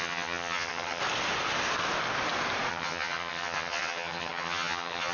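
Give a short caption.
Ice hockey play on a rink: steady scraping of skates on the ice, with occasional light taps of sticks and puck and faint voices in the background.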